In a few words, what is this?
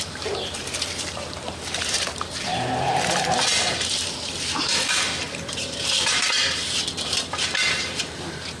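skimmer on pot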